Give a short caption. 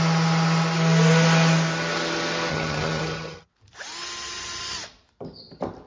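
A montage of power-tool bursts.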